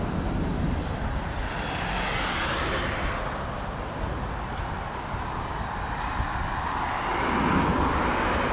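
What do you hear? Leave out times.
Road traffic passing along a city avenue: several cars swell past and fade one after another.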